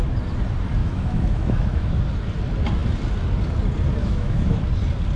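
Steady low rumble of wind buffeting the microphone of a moving bicycle, mixed with street noise.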